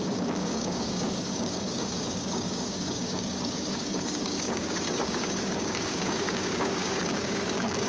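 Steady drone of small propeller-aeroplane engines, an even hum with hiss over it.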